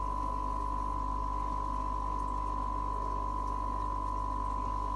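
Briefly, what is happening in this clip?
A steady, unchanging high tone with a low hum beneath it.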